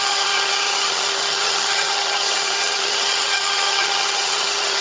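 CNC router spindle running an end mill along a Richlite fingerboard with epoxy inlays in a finishing pass: a steady whine over the hiss of cutting. It cuts in abruptly just after the start.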